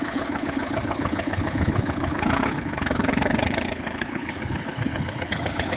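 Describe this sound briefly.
Belarus MTZ-892.2 tractor's diesel engine running while it works the front loader, with a high whine that rises and falls as the revs change.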